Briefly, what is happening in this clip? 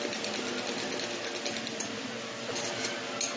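A spoon clicking against a bowl while whipped egg whites are worked and scraped out.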